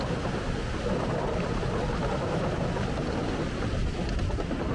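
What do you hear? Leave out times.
Steady roar of a waterfall's falling water, a dense rushing noise with a deep rumble that rises and falls.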